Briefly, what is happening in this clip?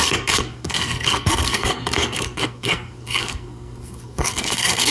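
A plastic spoon scraping thick paste out of a flexible plastic cup.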